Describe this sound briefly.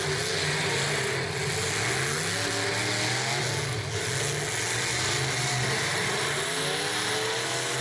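Several demolition derby cars' engines revving over and over, their pitches rising and falling across one another without a break.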